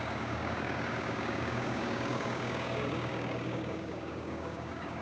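Tractor engine running steadily under load as it pulls a peanut digger through the soil, a little louder in the middle.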